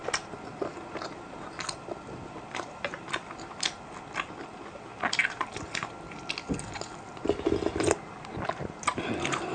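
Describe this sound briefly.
Close-miked chewing of tender beef shank meat dipped in chili fish sauce, with many wet mouth clicks and lip smacks.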